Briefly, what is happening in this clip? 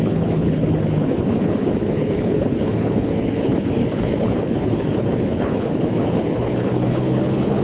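Ducati 1199 Panigale's Superquadro V-twin engine at track speed, its pitch rising and falling repeatedly as it revs up and shifts, under heavy rushing wind noise on a fairing-mounted camera.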